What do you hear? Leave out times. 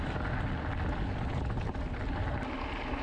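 Mountain bike riding a dirt trail, heard from a handlebar-mounted action camera: a steady drone and low wind rumble, with tyre noise and short rattles and clicks from bumps in the trail.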